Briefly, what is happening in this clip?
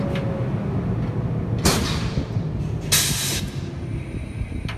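Electric locomotive standing with its pantograph lowering off the overhead wire.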